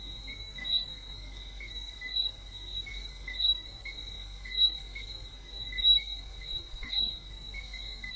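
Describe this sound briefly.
Night chorus of Caribbean frogs: a dense, steady layer of high chirping whistles.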